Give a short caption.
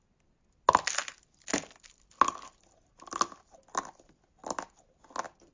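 A lump of Kursk chalk being bitten and chewed.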